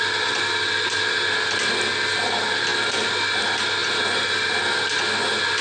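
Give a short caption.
1850s Sharp & Stewart belt-driven slotting machine at work.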